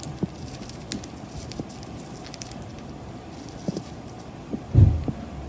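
Budgerigar pecking at a millet spray: faint, irregular small clicks and taps of its beak on the seeds, with one dull thump about four and a half seconds in.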